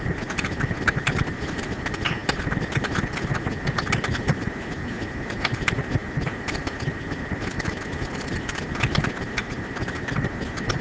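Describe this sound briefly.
Computer keyboard typing.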